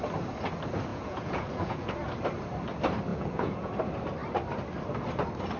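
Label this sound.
steam train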